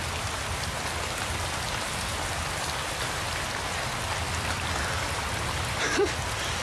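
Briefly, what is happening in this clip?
Steady rain falling, with a low rumble underneath.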